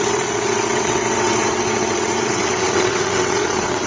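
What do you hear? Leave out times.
Diesel fuel injection pump test bench running, driving an inline injection pump with a steady mechanical hum and whine.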